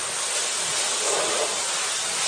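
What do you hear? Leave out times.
Pressure-washer lance spraying water over a car's bodywork, a steady hiss, rinsing the shampoo off the car.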